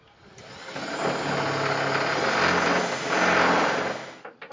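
Electric drill boring a hole through the pickup's bed floor. It starts just under half a second in, runs steadily for about four seconds and stops near the end.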